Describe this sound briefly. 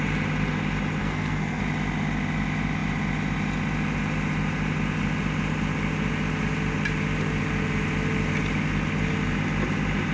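Compact John Deere tractor's three-cylinder Yanmar diesel engine running steadily at an even speed.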